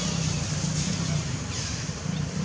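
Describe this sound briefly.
Low droning hum of a distant engine in two long stretches, with a few short, faint high chirps over it.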